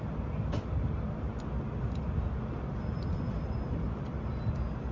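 Steady, low outdoor background rumble with a few faint clicks scattered through it.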